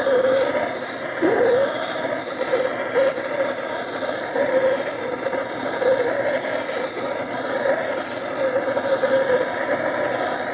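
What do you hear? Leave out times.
Hand gas torch burning steadily, a continuous hiss with a wavering rumble in it, as its flame heats the aluminum crankcase around a bearing bore so the bearing will go in more easily.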